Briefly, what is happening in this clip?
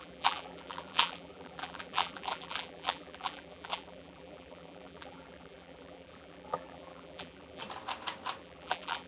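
A 3x3 Rubik's cube being turned very fast by hand: rapid, dense clicking and rattling of its plastic layers, coming in bursts.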